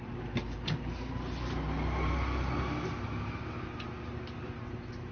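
A low rumble that swells and fades over a couple of seconds, with a few sharp clicks of utensils against plates.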